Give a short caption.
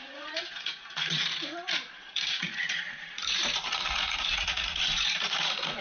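Marbles rolling and clattering through a plastic Galt marble run: rattling around the spiral bowl and along the twisting tracks.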